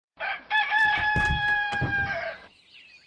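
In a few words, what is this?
rooster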